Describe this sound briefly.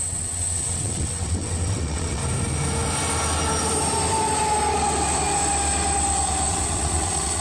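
Indian Railways WDG4 diesel-electric locomotive 12829, with its two-stroke EMD 710 V16 engine, running light past at close range.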